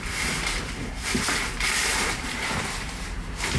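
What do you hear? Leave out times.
Soft rustling of clothing and hands shifting on a padded treatment table.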